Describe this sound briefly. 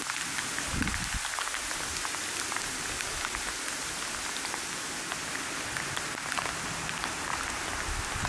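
Steady rain falling, a dense even hiss dotted with many small drop ticks.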